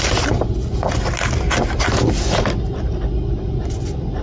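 Paper pages of a handmade grimoire being handled: a quick run of light paper rustles and taps over the first couple of seconds, then softer handling.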